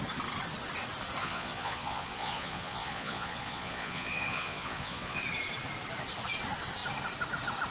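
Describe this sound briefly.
Tropical jungle soundscape: birds chirping and calling over a steady high insect drone.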